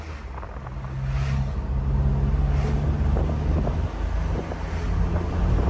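Nissan pickup driven on a test drive with its freshly rebuilt manual transmission and new clutch: the engine runs under load with a steady low hum, getting louder about a second in and easing briefly a little after four seconds.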